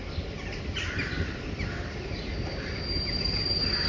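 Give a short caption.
CFR 060-EA electric locomotive and its freight train rolling slowly into the station to stop, the rumble of wheels on rail growing louder as it nears.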